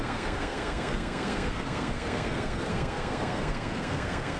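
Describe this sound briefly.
Steady wind buffeting the microphone over the rush of surf breaking on a sandy beach.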